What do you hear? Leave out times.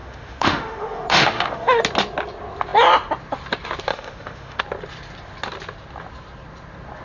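Heavy cleaver chopping on a plastic cutting board in single sharp strikes at irregular intervals. Hens cluck in the background.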